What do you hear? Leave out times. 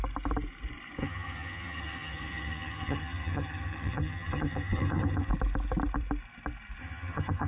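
Muffled underwater noise picked up by a GoPro in its waterproof housing: a steady low rumble with spells of dense crackling, the diver's exhaled bubbles streaming past, and a few sharp clicks of the housing knocking.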